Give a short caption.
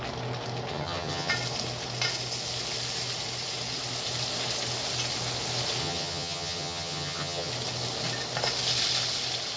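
Frozen stir-fry vegetables going into hot sesame oil in a wok and sizzling steadily.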